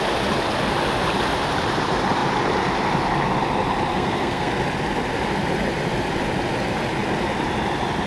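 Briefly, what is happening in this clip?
Small forest stream running over rocks and low cascades.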